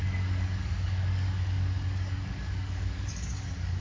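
A steady low engine hum, like a motor idling, holding an even pitch throughout.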